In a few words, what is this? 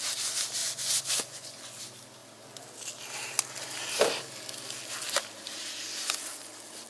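paper towel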